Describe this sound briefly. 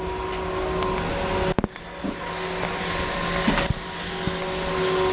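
Gondola station machinery running with a steady hum and whine over a low rumble, with a few knocks and clatters as the cabin moves through the terminal.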